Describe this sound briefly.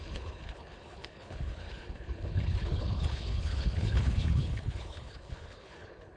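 Small electric motors whining at a steady pitch, with one lower tone wandering up and down as the throttle changes.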